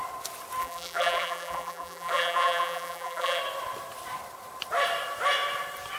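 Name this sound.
dog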